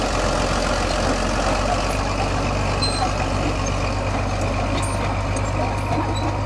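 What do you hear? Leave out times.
Crawler bulldozer's diesel engine running steadily as the machine works soil, with short metallic clinks from its tracks.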